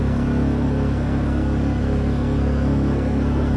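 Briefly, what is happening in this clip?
A boat's motor running steadily at constant speed, a low even hum.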